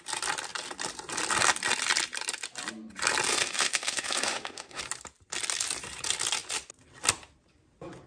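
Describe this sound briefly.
Baking parchment crinkling and rustling as a baked rice cake is handled, a knife cutting down through the cake, and the cake being torn apart by hand.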